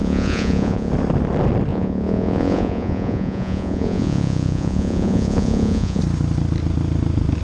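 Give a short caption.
Engine of an off-road vehicle running under way on a dirt trail, its pitch rising and falling with the throttle, with occasional knocks and rattles over bumps.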